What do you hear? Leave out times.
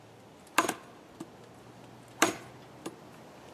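Nature Xplore machete chopping a dry, hard branch on a wooden chopping block.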